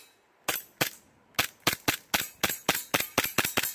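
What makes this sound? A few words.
airsoft pistol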